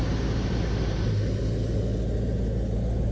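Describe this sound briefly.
Freshly rebuilt 4.0-litre petrol V8 of a Land Rover Defender running steadily and evenly.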